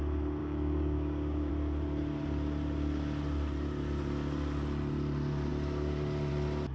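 Dinghy outboard motor running steadily at speed, with water rushing past the hull. The engine note drops slightly near the end.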